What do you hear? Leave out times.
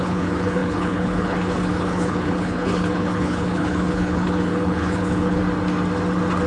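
Steady electrical hum of a room appliance, holding a few constant tones without change.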